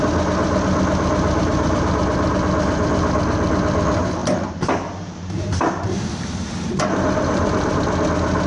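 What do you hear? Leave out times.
Richpeace automatic pattern sewing machine stitching quilted leather.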